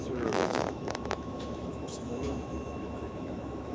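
A steady low mechanical rumble with a faint steady whine, with a few sharp clicks about a second in and a brief voice near the start.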